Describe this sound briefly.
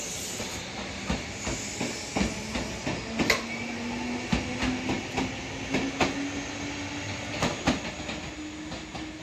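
Kintetsu electric train pulling out of the station and picking up speed. A low motor hum rises slowly in pitch, and the wheels clack over rail joints.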